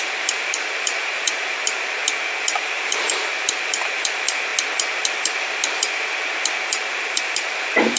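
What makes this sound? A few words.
computer mouse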